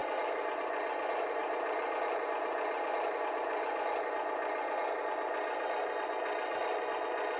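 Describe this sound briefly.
An Amewi 22500 RC wheel loader's sound module playing a steady engine sound through its small speaker.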